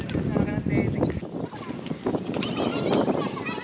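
Basketball thudding on a concrete outdoor court in a series of hollow knocks, with players' voices calling in the background. Wind rumbles on the microphone for the first second and a half.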